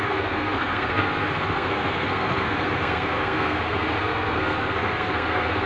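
A steady, unbroken rumbling, engine-like noise, even in level throughout.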